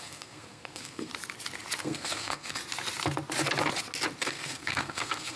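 Sheets of paper rustling and crinkling as they are unfolded and handled close to a podium microphone: a quick, irregular run of short crackles.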